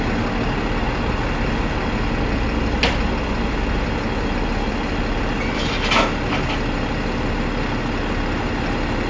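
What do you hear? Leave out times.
Flatbed tow truck's engine running steadily while the winch draws a car up the tilted bed.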